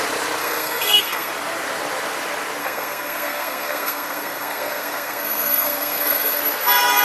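Traffic at a busy city intersection: cars and scooters passing with a steady road noise, and a vehicle horn honking briefly about a second in and again for about half a second near the end.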